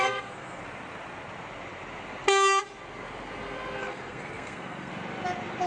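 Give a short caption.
Truck air horns sounding as a convoy of heavy trucks drives past, with truck engines running underneath.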